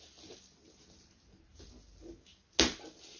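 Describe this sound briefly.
Bubble wrap around a boxed figure crinkling and rustling as hands handle it.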